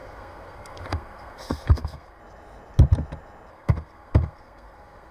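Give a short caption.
Computer keyboard and mouse clicking: scattered single clicks.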